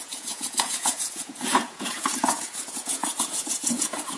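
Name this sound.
rubbing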